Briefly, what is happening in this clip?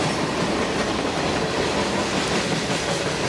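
Freight train cars rolling past close by.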